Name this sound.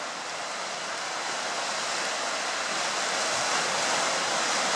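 wind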